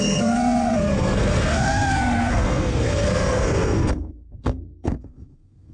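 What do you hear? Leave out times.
Eachine Falcon 250 quadcopter's brushless motors whining, their pitch rising and falling with the throttle.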